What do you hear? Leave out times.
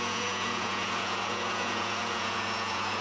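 Leadfeather SkyCart RC model's motor and propeller whirring steadily in flight, over a constant low hum.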